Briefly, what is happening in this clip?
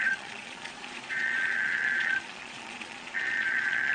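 Weather-alert radio sounding an alert over steady heavy-rain hiss: three short beeps.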